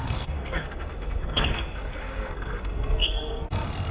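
Low rumble of BMX tyres rolling over skatepark concrete, with wind on the microphone, and three sharp knocks about a second and a half apart.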